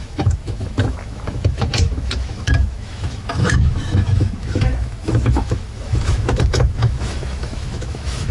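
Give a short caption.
Irregular clicks, knocks and rattles of an aluminium aftermarket short-shifter assembly and its shift cables being handled and slid into place in a car's floor tunnel, over a low rumble.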